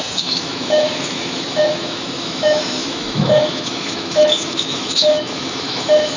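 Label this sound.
patient monitor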